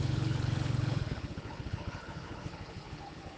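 Motorcycle engine running at a steady speed, then eased off about a second in, dropping to a quieter, slow putter as the bike rolls on.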